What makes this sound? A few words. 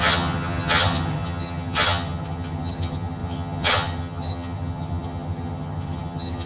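clicks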